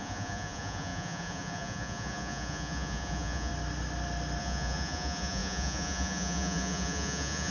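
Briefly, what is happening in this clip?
A Class 180 diesel multiple unit moves along the platform under power, its engine rumble and a steady whine growing louder as it comes past.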